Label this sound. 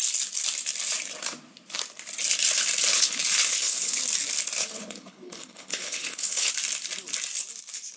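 foil wrapper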